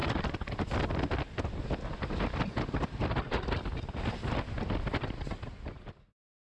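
Wind buffeting the microphone held out of the side window of a moving WDM3D diesel locomotive, gusty and uneven over the low rumble of the train running. It fades out quickly about five and a half seconds in and cuts to silence.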